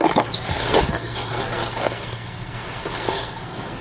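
A quick cluster of sharp clicks and knocks in the first half-second, another around a second in, then quieter fumbling: fishing tackle and bait being handled close by. Birds chirp in the background during the first couple of seconds.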